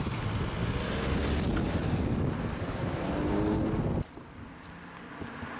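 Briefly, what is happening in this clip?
Race convoy cars passing close one after another, each a rush of engine and tyre noise.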